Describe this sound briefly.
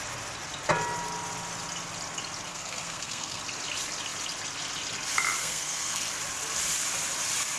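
Blended onion sizzling in hot oil while being stirred with a silicone spatula.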